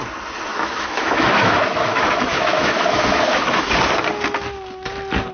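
A plastic steering sled carrying a child slides down over snow: a scraping hiss of the hull on the snow that builds as it comes close and eases as it slows to a stop. Near the end a couple of steady high tones and a few knocks.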